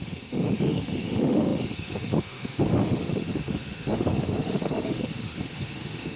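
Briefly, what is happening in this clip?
Wind buffeting and rumbling on the microphone of a cyclist riding, rising and falling in uneven gusts, with rolling noise from the bike's tyres on the trail.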